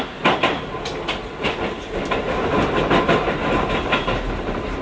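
Interior running sound of a Keio 5000-series electric train. The wheels clack sharply and irregularly over rail joints above a steady rolling rumble.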